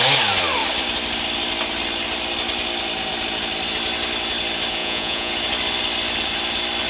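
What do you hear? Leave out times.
Gas chainsaw idling.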